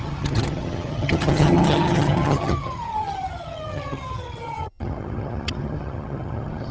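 A pitched wail that rises for about two seconds and then slides down for about two seconds, over a clatter of sharp impacts, loudest about one and a half seconds in. The sound drops out briefly about four and a half seconds in, and steady low road noise follows.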